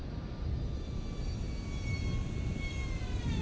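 Wind rumbling on the microphone, with a motor's thin high whine that holds steady and then falls steeply in pitch near the end.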